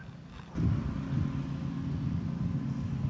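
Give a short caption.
Skateboard wheels rolling on a concrete sidewalk.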